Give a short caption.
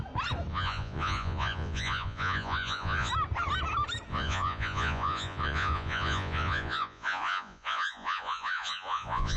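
Several dogs barking and yapping nonstop: rapid, high-pitched, overlapping barks, the agitated barking of dogs baiting a cornered animal.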